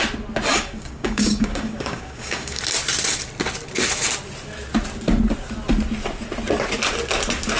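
Sports-card pack wrappers being torn open and crinkled, with scattered light clicks and taps of cards and packaging being handled.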